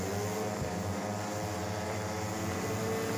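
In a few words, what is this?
motorcycle engine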